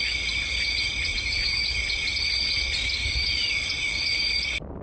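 Night-time chorus of crickets and insects, a steady high shrill trill with small chirps over a low rumble, starting abruptly and cutting off sharply about four seconds in.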